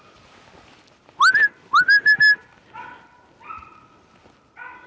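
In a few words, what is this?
dog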